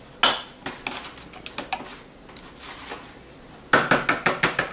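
Metal spoon clinking and scraping against a stainless steel bowl while stirring thick tzatziki: scattered clinks at first, then from about four seconds in a fast, even run of about seven clinks a second as the stirring turns to beating.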